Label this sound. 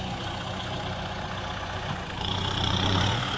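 tractor engine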